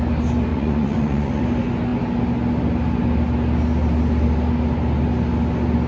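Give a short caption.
Steady mechanical hum with a constant low tone, from a machine running without change.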